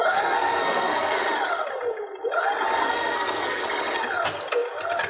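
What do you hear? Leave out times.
Janome electric sewing machine stitching a top-stitch seam along a fabric edge, in two runs.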